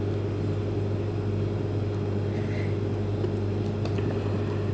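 Steady low hum of a kitchen appliance or fan, with a few faint soft ticks as hands press dough on a marble board.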